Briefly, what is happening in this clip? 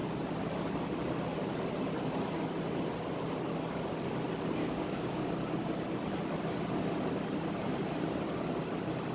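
Steady, loud machinery noise of a tanker's engine room: a constant drone with a low hum, unchanging throughout.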